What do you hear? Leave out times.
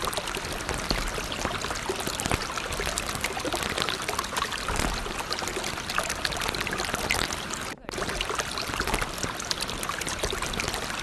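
Steady rush of running water, like a stream.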